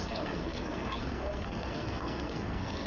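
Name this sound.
pouring liquid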